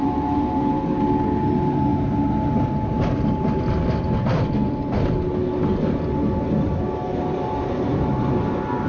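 Rail bike's steel wheels running along the track: a steady rumble with a constant high-pitched tone, and three sharp clicks in the middle.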